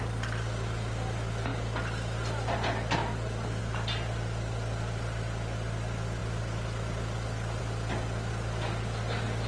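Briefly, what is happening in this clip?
An engine running at a steady idle.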